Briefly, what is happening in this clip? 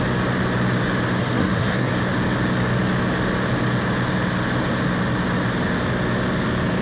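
Cessna 206's six-cylinder piston engine and propeller running steadily in flight, heard inside the cabin as a constant drone with airflow noise.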